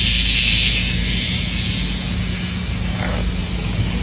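A cicada buzzing in a steady, hissing drone, the distress buzz of a cicada caught and batted by a cat. It is loudest at first, eases over the first couple of seconds and carries on more weakly.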